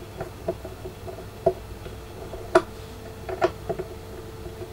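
Light, irregular clicks and taps of fingers working a small airline fitting into the side of an airsoft sniper rifle's receiver, threading it in by hand. One sharper click comes a little past halfway.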